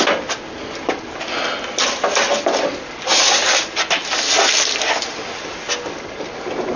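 Handling noises: scattered light clicks and knocks, and rustling, with two longer rustles about three and four and a half seconds in as he bends down under the saw.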